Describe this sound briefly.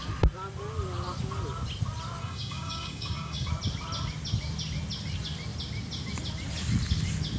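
Birds calling outdoors.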